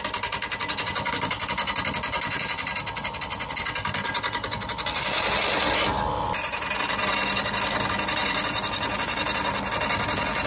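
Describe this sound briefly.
A motor winding down with a falling whine.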